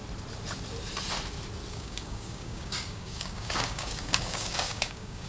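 A comb drawn through a reborn baby doll's hair close to the microphone: a series of short rustling strokes at uneven intervals, the loudest about three and a half to four and a half seconds in, over a low steady rumble.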